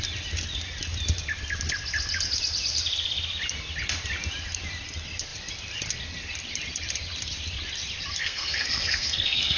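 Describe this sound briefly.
Wood campfire crackling.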